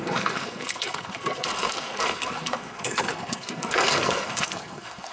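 Seawater lapping and splashing against the side of a boat, uneven and choppy, with a louder rush of water about three and a half seconds in.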